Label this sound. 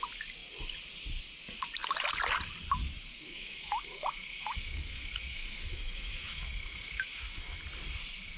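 water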